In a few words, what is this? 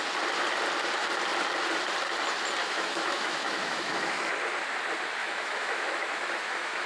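rain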